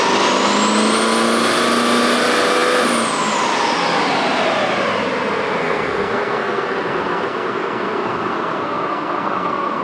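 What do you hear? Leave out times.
Compound-turbocharged L5P Duramax 6.6-litre V8 diesel running on a chassis dyno.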